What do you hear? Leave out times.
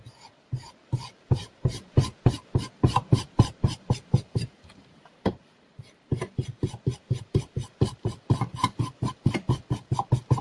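A small electric air blower whining.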